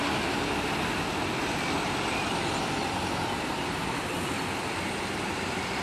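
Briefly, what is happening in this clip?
Convoy of fire trucks driving past, diesel engines running under steady road and tyre noise.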